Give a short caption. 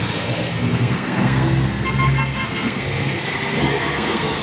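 Toyota police van driving slowly past close by, its engine loudest as it draws level.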